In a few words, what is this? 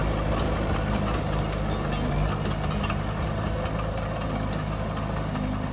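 bulldozer engine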